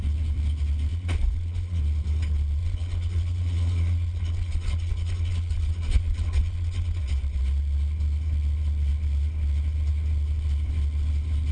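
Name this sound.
car engine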